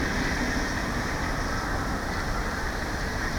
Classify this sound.
Soundscapes > Nature